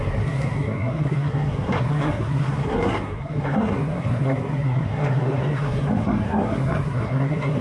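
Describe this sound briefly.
Volvo wheeled excavator's diesel engine running steadily under load as it digs, with a steady high whine over the engine hum and occasional knocks and clanks.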